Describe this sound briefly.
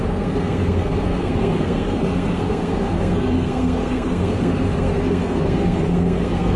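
Steady hum of factory machinery running, with a few low, even tones under a constant noisy rush and no breaks.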